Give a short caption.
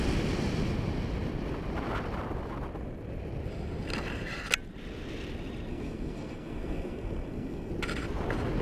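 Wind rushing over a handheld camera's microphone in tandem paraglider flight.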